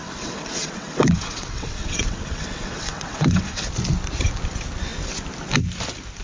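Council Tool Boys Axe chopping into a felled log, three sharp strikes a little over two seconds apart.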